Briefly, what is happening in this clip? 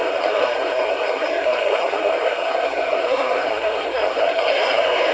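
Model locomotive's sound decoder (ESU LokSound XL V4.0 running the DR V 100 diesel sound project) playing a diesel engine running steadily at idle through the loco's small speaker.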